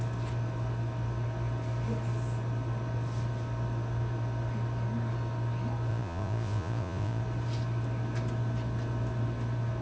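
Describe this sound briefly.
A steady low mechanical hum with fainter steady tones above it, and a few faint ticks now and then.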